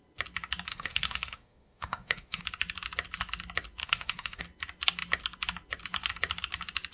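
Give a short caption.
Fast typing on a custom 60% mechanical keyboard with lubed and filmed Feker Holy Panda tactile switches, PBT keycaps, an aluminium plate and a plastic case.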